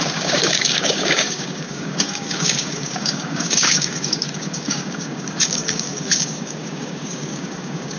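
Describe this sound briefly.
Sleeve brushing and knocking against a chest-mounted action camera: irregular rustles and clicks close to the microphone.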